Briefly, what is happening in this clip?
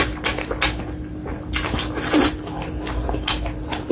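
Close-up eating sounds of fried fish and crab eaten by hand: irregular crunching, chewing and small cracking clicks.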